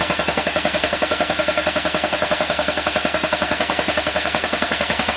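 Airsoft Browning .50 cal electric replica with an M14 gearbox inside, firing full auto: its gearbox cycles in a fast, even mechanical rattle on a 7.4-volt battery, dry-fired without BBs.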